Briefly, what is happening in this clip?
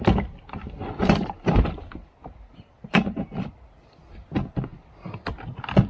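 Kayak paddling.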